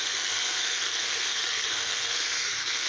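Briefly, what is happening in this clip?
Electric hand mixer with wire whisk beaters running steadily at speed, whisking a batter in a plastic bowl.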